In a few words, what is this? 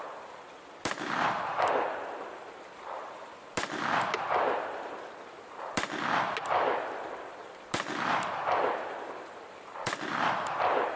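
pistol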